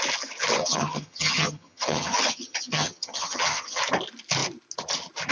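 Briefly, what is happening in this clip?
Cardboard trading-card boxes and foil-wrapped card packs being handled and a box torn open: a run of irregular crinkles, rustles and scrapes.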